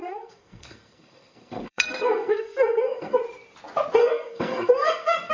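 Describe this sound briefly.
A person laughing hard, in long runs of quick pulses.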